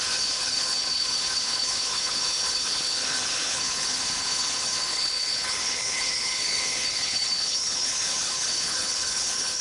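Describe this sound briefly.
CNC router spindle running at high speed while cutting: a loud, steady high whine with several held tones over a hiss.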